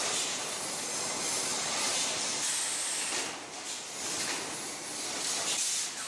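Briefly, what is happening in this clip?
Steady, loud machine noise in a wire-mesh welding shop, the multi-spot mesh welding machine and the steel wires being loaded into its jig, with frequent short metallic clicks and clatter throughout.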